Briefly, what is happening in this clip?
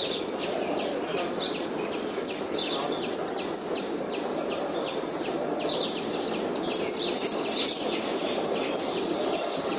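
Outdoor ambience.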